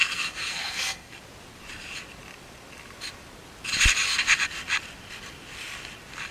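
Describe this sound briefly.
Close-up rustling and rubbing from a sleepwalking person's movements next to the body-worn camera microphone, in irregular hissy bursts.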